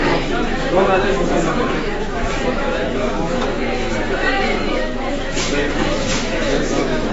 Long file of people waiting in a bar called Izobar, which is a fast food.